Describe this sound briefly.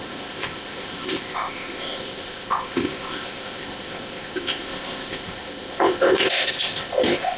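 Mostly quiet.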